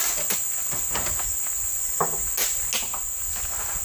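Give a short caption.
Steady high drone of insects, with about seven sharp knocks at irregular intervals, two close pairs among them, from oil palm fruit bunches being speared on spiked poles and thrown onto a loaded truck.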